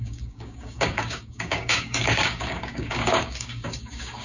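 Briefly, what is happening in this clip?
Pen writing on journal paper.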